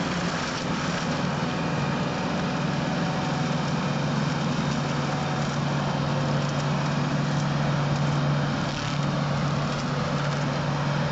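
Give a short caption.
Tractor-mounted forestry mulcher with a rotor of swinging forged-steel hammers running steadily with the tractor engine, shredding conifer brush and branches: a steady hum under a dense grinding noise of wood being chewed up.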